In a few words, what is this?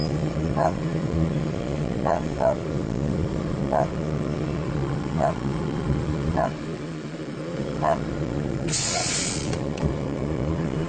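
garbage truck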